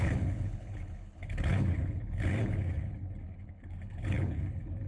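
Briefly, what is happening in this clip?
1986 Ford F-150's rebuilt 351 Windsor small-block V8.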